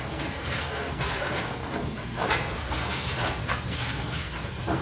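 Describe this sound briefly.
Compressed-air blow gun hissing as it blows dust off a primed truck cab's interior, the stream swelling and dipping as the trigger is worked.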